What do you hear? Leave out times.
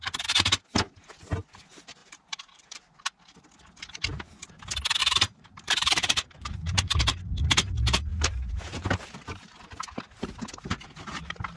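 Metal parts of a string trimmer engine clinking and knocking as they are handled and fitted back together.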